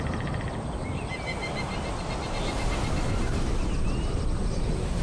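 Woodland ambience at dusk: a steady high insect drone, with a short run of small bird chirps early on. Over it a broad hiss grows louder after a couple of seconds.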